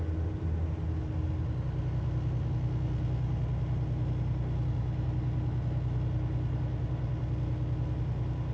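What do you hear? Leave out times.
Truck engine and road noise heard inside the cab while driving: a steady low drone with a few constant tones over it.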